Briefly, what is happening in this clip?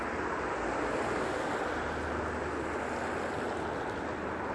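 Road traffic on a wet road.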